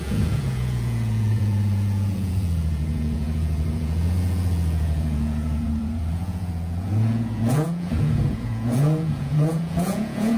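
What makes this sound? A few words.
car exhaust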